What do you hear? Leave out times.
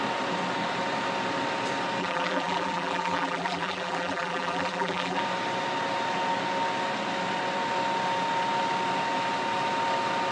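Steady mechanical drone of idling work trucks at a utility job, an even hum with a few faint steady whines running through it.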